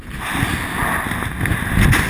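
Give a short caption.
Action camera being handled against a jacket.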